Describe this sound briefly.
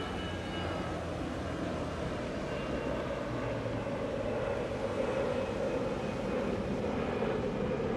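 Airbus A320 jet engines climbing out after takeoff, a loud steady roar.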